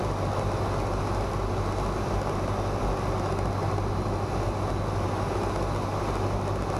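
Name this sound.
airplane engine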